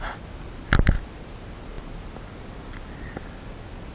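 Two or three sharp clicks in quick succession about a second in, over a quiet background.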